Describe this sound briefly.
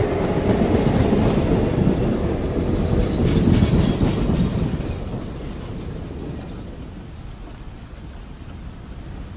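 Steam locomotive passing.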